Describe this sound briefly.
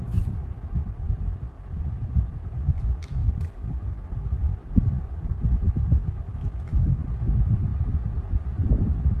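Crayon rubbing back and forth on paper over a table: a dull, rapidly pulsing scrubbing from quick colouring strokes.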